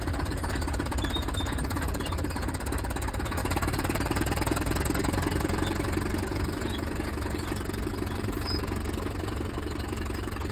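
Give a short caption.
Antique crawler tractor engines running under load while pulling plows. First an early canopied crawler's engine runs with a rapid, even beat.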